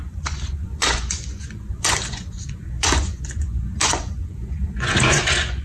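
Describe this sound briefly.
Plastic letter- and number-shaped moulds dropped one at a time into a tub, clicking and clattering against the growing pile at irregular intervals.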